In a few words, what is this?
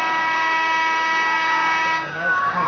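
horn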